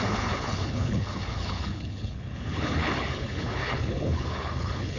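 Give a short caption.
Wind buffeting the microphone in several gusts over a steady low rumble of an idling vehicle engine.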